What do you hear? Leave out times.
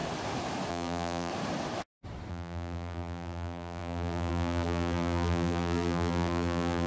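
Creek water rushing over rapids, a steady hiss.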